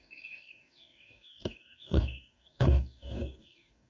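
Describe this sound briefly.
Hand-embroidery needle punching through linen stretched taut in a hoop.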